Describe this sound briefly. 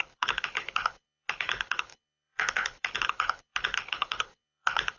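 Mechanical keyboard typing in quick runs of keystrokes, broken by short pauses.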